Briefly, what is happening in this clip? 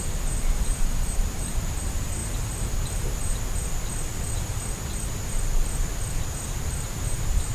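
Steady, high-pitched insect trill, finely pulsed and unbroken, over an uneven low rumble.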